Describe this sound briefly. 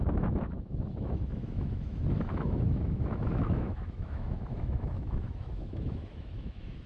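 Wind buffeting a GoPro microphone during a fast snowboard run, mixed with the board scraping over packed snow.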